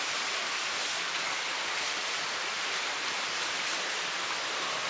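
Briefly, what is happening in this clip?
Steady rush of running water, seawater flowing into a live-fish tank.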